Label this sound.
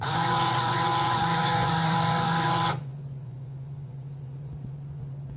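turntable motor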